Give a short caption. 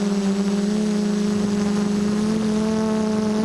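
DJI F330 quadcopter's brushless motors and propellers humming steadily, heard from the camera carried on the craft.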